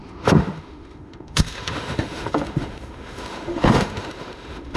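Household rubbish being shifted by hand on a kerbside pile: a handful of separate knocks and crinkles, the sharpest about one and a half seconds in, and plastic rustling as a full garbage bag is grabbed near the end.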